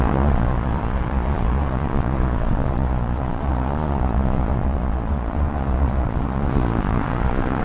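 Steady traffic noise from the bridge: a continuous, even rumble of vehicles with no single pass or horn standing out.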